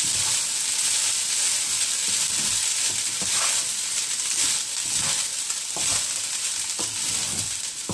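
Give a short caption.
Cooked basmati rice sautéing in oil in a non-stick wok: a steady sizzling hiss.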